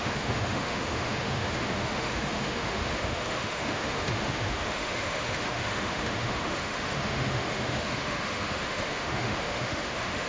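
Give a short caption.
Steady rain falling on leafy trees and grass, an even hiss with faint, scattered drop ticks.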